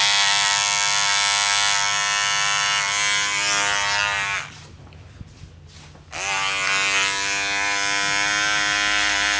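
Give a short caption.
Electric beard trimmer running with a steady hum as it trims the beard.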